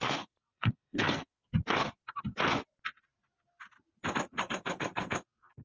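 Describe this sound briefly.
Nail gun firing nails into wooden ceiling planks overhead.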